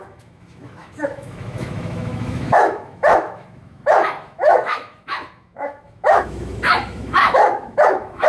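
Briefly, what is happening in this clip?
Labrador puppy barking: short, high barks in quick runs of several, with brief pauses between the runs.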